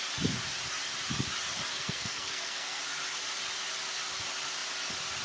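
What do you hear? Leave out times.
Steady fan-like hiss with scattered soft, low thumps.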